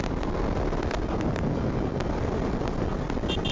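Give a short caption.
KTM Duke 250 riding at speed: engine and road noise under wind rushing over the microphone.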